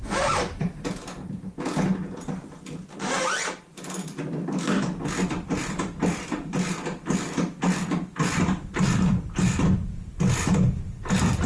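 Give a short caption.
Hand ratchet clicking and metal hardware knocking as the nut is run down on the bolt of a wall-mounted spare tire carrier holding a trailer tire.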